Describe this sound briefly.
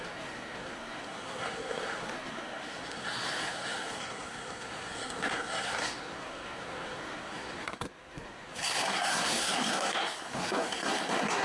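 Everest 10 1/10-scale RC crawler's electric motor and gears whining in short throttle bursts that rise and fall in pitch, after a quiet start with a single sharp click.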